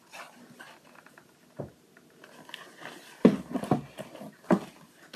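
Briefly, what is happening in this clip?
A children's picture book being handled and its pages turned: soft paper rustles and light taps.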